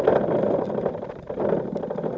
Ile percée, a piezo on a mast with wind, Zoom H6
Moëlan-sur-Mer, France